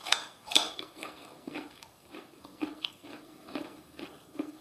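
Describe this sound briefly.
Close-miked eating of balut (boiled duck egg) in chili sauce: wet chewing, lip smacks and slurps.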